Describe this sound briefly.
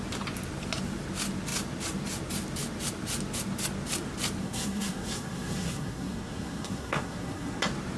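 A small metal tool scraping and picking pressed eyeshadow out of a plastic palette's pans: sharp clicks and taps of metal on plastic with light scraping.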